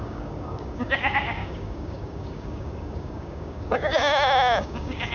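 Goats bleating: a short bleat about a second in, then a louder, longer bleat with a quavering pitch near the end, followed by a brief bleat.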